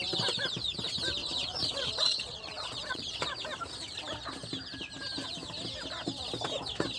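A crowd of young chickens peeping at once: a dense, continuous chorus of many short, high, overlapping chirps.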